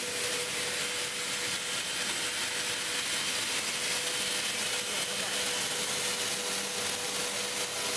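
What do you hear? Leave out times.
Die-face pelletizer of a plastic single-screw extrusion line running. The motor-driven cutter spins behind its window, and there is loud, steady rushing air with a constant hum.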